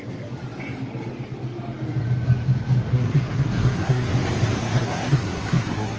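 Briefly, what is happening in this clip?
Street traffic: a steady low vehicle-engine hum.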